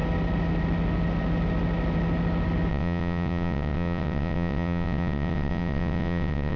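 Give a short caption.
Bell 206L LongRanger helicopter in cruise flight, its turboshaft engine and rotors making a steady whine-and-rumble with several steady tones, heard from inside the cabin.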